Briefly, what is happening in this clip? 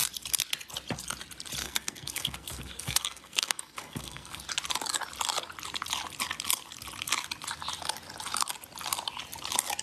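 Dog biting and chewing raw meat and bone.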